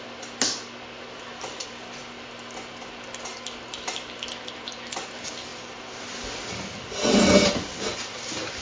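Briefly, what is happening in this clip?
Scattered light clicks and taps of hands working with manicure tools at a table.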